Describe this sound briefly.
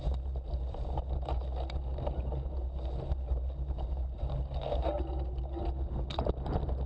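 Wind rumble on a bike-mounted camera's microphone while riding a mountain bike at speed over a bumpy grass and dirt track, with frequent small clicks and rattles from the bike jolting over the rough ground.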